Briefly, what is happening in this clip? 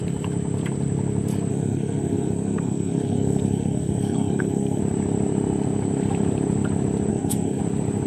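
A steady low mechanical hum, like a motor running.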